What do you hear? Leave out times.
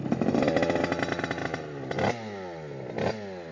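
Rieju MRT Pro 50's Minarelli AM6 two-stroke engine with a Stage6 twin-outlet exhaust, revved by hand while the bike stands still.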